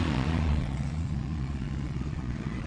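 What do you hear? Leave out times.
A motor vehicle engine running close by.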